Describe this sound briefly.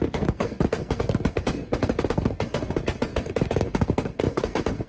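Tuned car engines held at high, steady revs in a rev battle.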